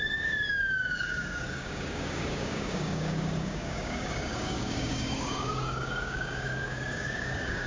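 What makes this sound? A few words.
siren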